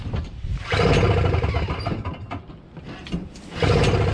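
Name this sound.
recoil starter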